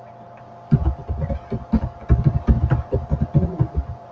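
Computer keyboard typing: a quick, irregular run of keystrokes lasting about three seconds, then a single sharper click near the end, over a faint steady hum.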